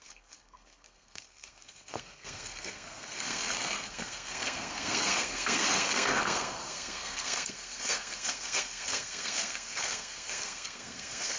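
Dried thyme poured out of a cloth sack into a stainless-steel distillation tank: a short knock about two seconds in, then a rush of dry rustling that is loudest around the middle, followed by scattered crackling rustles as the herbs settle.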